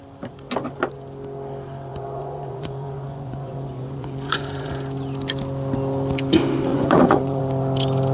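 Scattered sharp clicks and snaps from a hand wire crimper and blue plastic butt connectors being worked onto fuse-holder wire leads, loudest near the end. Under them a steady low hum with several overtones fades in and slowly grows louder.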